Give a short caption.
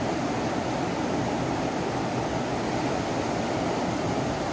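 Fast-flowing river rushing over rapids: a steady, even rush of water.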